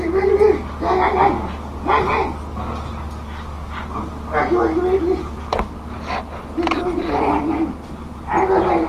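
Young giant schnoodle puppy whining and yelping in a series of wavering, drawn-out cries, with one sharp click a little past the middle, over a low steady hum.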